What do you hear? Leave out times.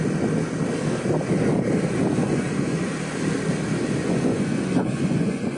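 A car driving, heard from inside the cabin: a steady rumble of engine and tyre noise, with wind noise on the microphone.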